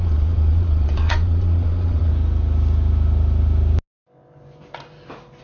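Oven fan running with a steady low hum and hiss, with a single click about one and a half seconds in. The hum cuts off abruptly about four seconds in, leaving quiet with a few faint knocks.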